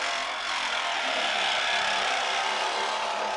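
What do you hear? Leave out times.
Ingersoll Rand 12-volt cordless compact reciprocating saw running at speed, its blade cutting steadily through a car's sheet-metal body panel.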